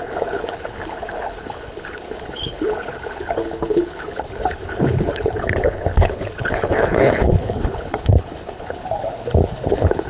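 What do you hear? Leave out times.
Muffled underwater sound picked up by the submerged camera: water noise with gurgling and bubbling, and a few sharp knocks in the later part.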